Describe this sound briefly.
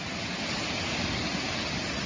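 Wind buffeting an outdoor phone microphone over a steady loud hiss.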